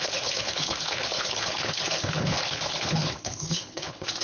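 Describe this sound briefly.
Wire whisk beating a thin batter in a stainless steel bowl, its wires clattering and scraping rapidly against the metal sides.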